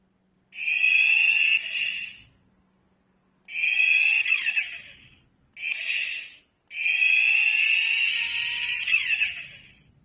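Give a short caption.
Miniature turbocharger keychain playing recorded turbo spool-up whistles through its tiny speaker.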